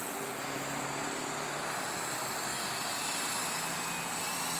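Blade 120 SR micro electric RC helicopter in flight, its rotor and motor humming and shifting up and down in pitch as it manoeuvres, over a steady wash of background noise.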